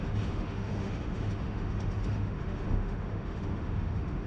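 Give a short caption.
Steady wind and road rumble from a bicycle in motion, picked up by a camera mounted on the bike. Several sharp knocks come through as the bike rolls over bumps and cracks in the road.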